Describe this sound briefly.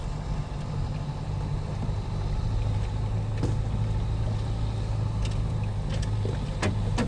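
Dacia Duster running at low speed on a rough dirt track, heard from inside the cabin: a steady low engine and road rumble.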